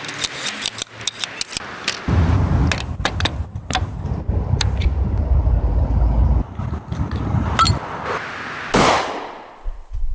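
Handling noise: a quick run of sharp clicks and knocks, then a low rumble with scattered clicks, ending in one loud crash-like hit with a ringing tail about eight and a half seconds in.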